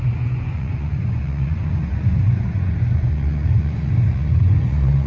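Low, wavering outdoor rumble with no clear events in it.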